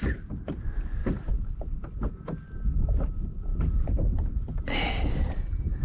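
Water splashing and sloshing around a kayak and a landing net holding a bonefish, with many small irregular splashes and a louder splash about four and a half seconds in, over a steady low rumble.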